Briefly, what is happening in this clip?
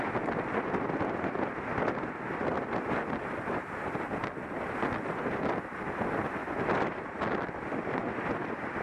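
Steady wind noise on a helmet-mounted camera's microphone from riding at speed in a road-cycling pack, broken by many small knocks and rattles.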